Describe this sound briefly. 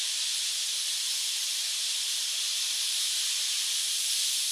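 Jet engines idling on the flight line: a steady, high-pitched hiss with a thin whine.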